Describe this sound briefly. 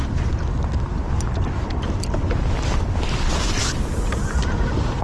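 Wind on the microphone and choppy water lapping around a small fishing boat, with scattered light clicks.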